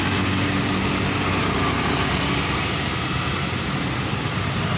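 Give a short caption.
Road traffic passing on a sharp uphill bend.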